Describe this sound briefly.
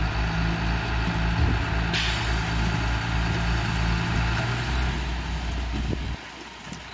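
Dongfeng dump truck's diesel engine running hard to drive the hydraulic hoist as the loaded bed tips, with soil spilling out of the tailgate.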